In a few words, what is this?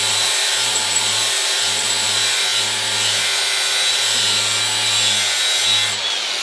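angle grinder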